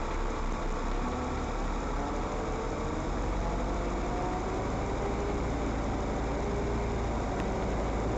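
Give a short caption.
Heavy diesel site machinery engine running hard.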